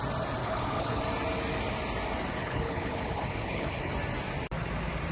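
Heavy vehicle engines running steadily in a loud rumble, cutting out for an instant about four and a half seconds in.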